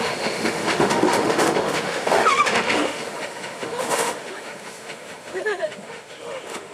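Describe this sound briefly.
Industrial saddle-tank steam locomotive passing close by, hissing steam.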